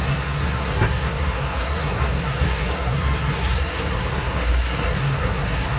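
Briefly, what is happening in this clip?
Roomba 620 robot vacuum running: the steady hum of its vacuum motor and brushes, fading a little and coming back as the robot moves about.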